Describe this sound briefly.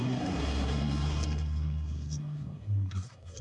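A sheet of origami paper handled and folded by hand: rustling and sliding of the paper, with many crisp clicks as creases are pressed flat, over a low steady hum.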